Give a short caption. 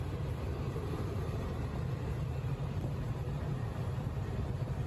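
Steady low drone of a heavy truck's engine, mixed with road noise, heard from inside the cab while cruising at highway speed.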